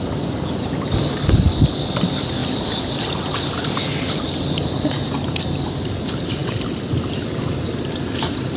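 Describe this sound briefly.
Small boat being paddled through shallow flood water.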